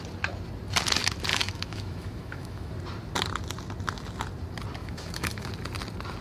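Crinkling and rustling of plastic bags of wrapped candies in irregular bursts, over a steady low hum.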